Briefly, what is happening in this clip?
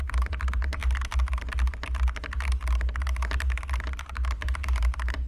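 Continuous fast typing on a CMK87 mechanical keyboard with stock, unmodded Ice Mint switches: a dense stream of key clacks.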